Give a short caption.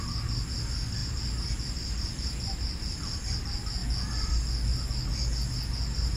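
Night insect chorus of crickets trilling steadily in a fast, even pulse, with fainter higher trills above it, over a low background rumble.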